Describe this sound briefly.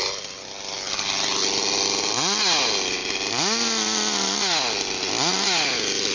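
Petrol chainsaw cutting into the trunk of a large tree at full throttle, its pitch sagging under load. The throttle is let off and opened again several times.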